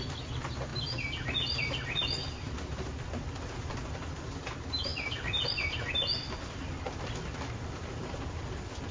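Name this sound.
bird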